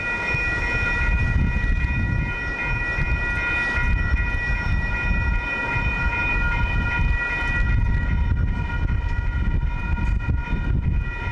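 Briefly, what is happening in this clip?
A railroad crossing warning bell ringing continuously over the low rumble and rattle of freight cars rolling through the crossing.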